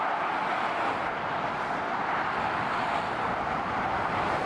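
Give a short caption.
Steady motorway traffic noise of lorries and cars passing below: tyre roar and engines, swelling a little as each vehicle goes by.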